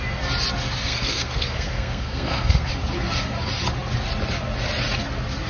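Paper towel rubbing and wiping against the plastic inside the brush-roll chamber of a Bissell CrossWave floor cleaner's head, faint light strokes as the dirt is wiped out.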